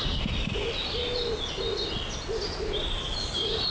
Soundscapes > Nature
birds chirping in a park
A nice bird chipring in a park
field-recording, nature, birdsong, spring, birds, chipring, forest